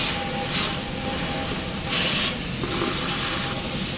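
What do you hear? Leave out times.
Water from a sensor-activated faucet running onto soapy forearms and hands and into a stainless steel sink as they are rinsed after a surgical scrub.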